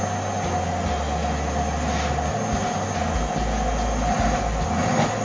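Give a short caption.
Vacuum cleaner running steadily: a constant whine over the rush of air.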